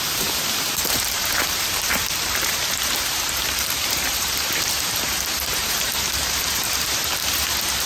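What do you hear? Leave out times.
Steady rain falling on woodland foliage and leaf litter, with a few sharp taps now and then.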